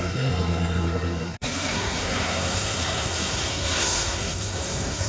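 Gas welding torch flame hissing steadily while a steel motorcycle exhaust pipe is welded to its silencer. The sound cuts out briefly about one and a half seconds in.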